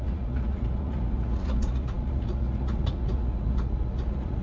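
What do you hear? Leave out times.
Inside the cab of a VDL city bus on the move: a steady low rumble of engine and road noise, with frequent light clicks and rattles throughout.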